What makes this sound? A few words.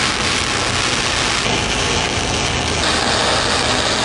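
MIG welder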